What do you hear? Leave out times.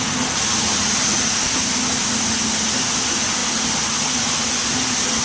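Spandex yarn covering machines running on a mill floor, winding elastic yarn onto cones: a steady high hiss over a constant low hum.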